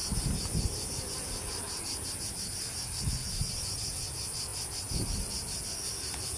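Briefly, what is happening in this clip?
A steady chorus of insects buzzing in a high, rapidly pulsing band.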